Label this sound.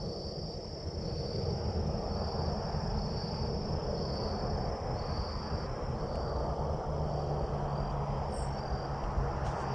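insect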